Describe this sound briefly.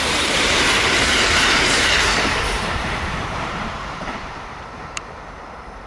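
A limited express electric train passing at speed.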